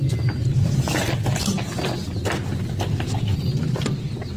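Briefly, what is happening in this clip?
Scattered metal clicks and knocks from hands working the wire spring clamps on a tractor's oil-bath air cleaner.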